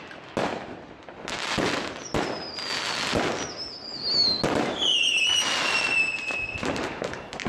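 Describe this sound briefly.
Consumer aerial fireworks going off in rapid succession: a continuous run of sharp bangs and crackles.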